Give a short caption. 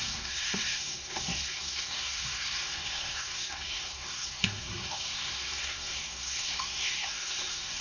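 Kitchen tap running into a stainless steel sink as vegetables are rinsed under the stream. There are occasional knocks and clinks.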